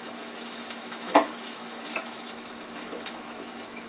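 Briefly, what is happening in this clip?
Kitchen utensils knocking and clinking against dishes and a stainless steel deep fryer.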